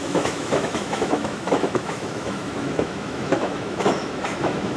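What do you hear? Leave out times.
Steam locomotive passing with a train.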